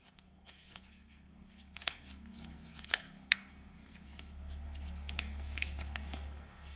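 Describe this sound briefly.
A plastic shipping pouch and its paper wrapping being handled and opened.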